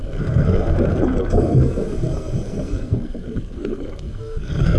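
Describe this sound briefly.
Scuba diver breathing underwater through a regulator.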